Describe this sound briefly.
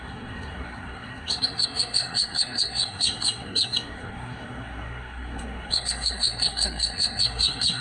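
Australorp chick peeping.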